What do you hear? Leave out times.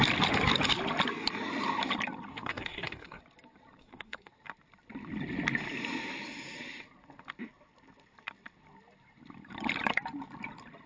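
Scuba diver breathing through a regulator underwater.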